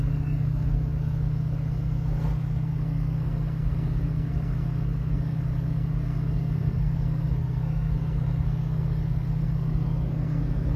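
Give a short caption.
The 1970 Mustang Grande's stroked small-block Ford V8 running as the car drives away down a driveway, slightly fainter as it goes.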